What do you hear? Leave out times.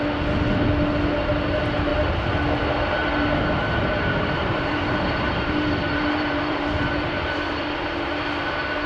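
Jet engines of a Boeing 747-400 freighter running at low taxi thrust as the airliner turns onto the runway.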